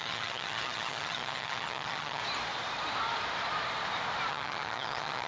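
A steady hiss of falling or running water. Faint waterfowl calls start about halfway through.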